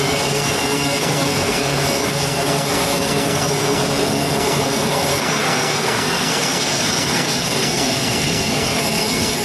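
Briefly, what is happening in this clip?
Twin Allison T56 turboprop engines of an E-2 Hawkeye running at high power, a steady propeller drone with several steady tones.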